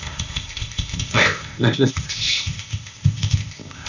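Typing on a computer keyboard: a run of light key clicks, with two brief louder sounds about one and a half and two seconds in.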